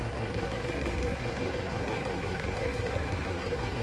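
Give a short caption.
Engine idling steadily, an even low rumble with a steady hum.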